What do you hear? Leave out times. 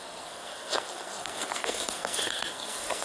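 Troy-Bilt Revolution Quiet Cut manual reel mower pushed across short grass: the spinning reel blades snip the grass against the bed knife with a rapid, uneven clicking and crackling hiss.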